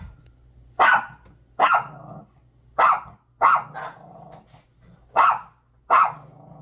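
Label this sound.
dog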